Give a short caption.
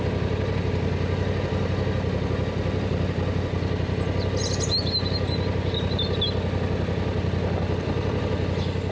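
A motorcycle engine runs steadily at low speed.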